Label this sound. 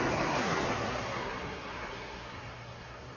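ocean waves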